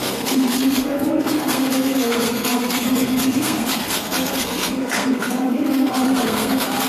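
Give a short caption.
Carrot being grated by hand on a flat stainless-steel grater resting on a steel plate: quick, even rasping strokes.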